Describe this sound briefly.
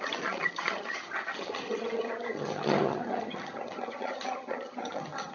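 Caged poultry calling over and over, with scattered sharp knocks and rattles from wire cages being handled.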